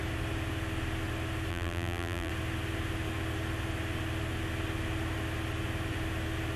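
Steady background hum and hiss with no speech: a continuous low hum with a steady higher tone over it, unchanging throughout.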